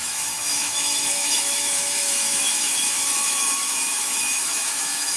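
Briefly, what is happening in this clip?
Table saw running and ripping a long rough-sawn board lengthwise into narrow strips along the fence. The blade noise is loud and continuous, easing off briefly several times as the board is repositioned and fed on.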